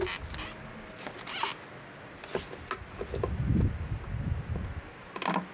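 Gasoline being poured from a plastic gas can into a motorcycle fuel tank, coming in short uneven splashes, with scattered knocks and clicks of the can against the tank.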